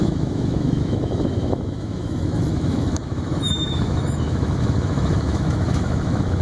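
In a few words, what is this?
motorcycles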